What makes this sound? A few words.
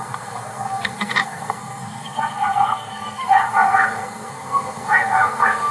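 bird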